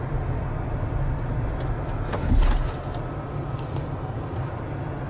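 Steady low road and engine rumble inside a moving car's cabin, with one short thump a little under two and a half seconds in.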